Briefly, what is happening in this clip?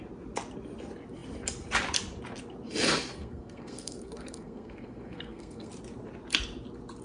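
A person chewing a bite of cheesesteak sandwich and curly fries close to the microphone: faint.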